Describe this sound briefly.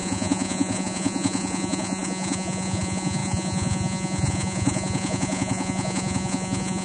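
Candy front-loading washing machine in its final spin, the drum turning at high speed with a steady motor hum.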